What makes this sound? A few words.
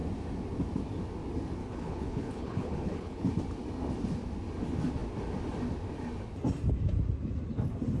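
train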